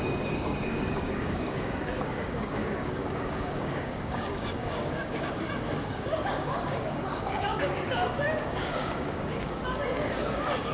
North City, Dublin, Ireland - Saint Patrick's before parade
Sound walks around Dublin before and after the world wide known Saint Patrick's parade.
This first recording was taken two hour before Saint Patrick's parade the parade on the single day in which an unmotorized Dublin reveals a whole different soundscape experience
17 March